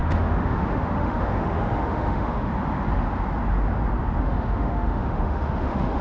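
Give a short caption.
Steady road traffic noise from cars passing on a multi-lane city street.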